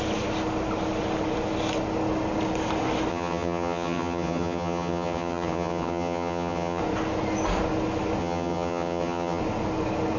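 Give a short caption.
Running noise of a Kyoto Tango Railway diesel railcar heard from inside.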